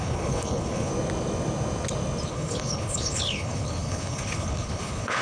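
Pellets being loaded by hand into an Umarex Notos air rifle's magazine: a few light clicks, then a short rustle and clatter of handling about two-thirds of the way in. Under it is a quiet outdoor background with a steady high insect drone and a brief bird chirp near the middle.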